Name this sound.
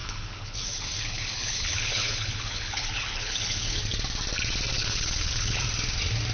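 water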